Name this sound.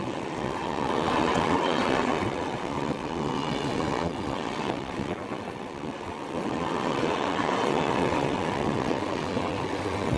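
passing train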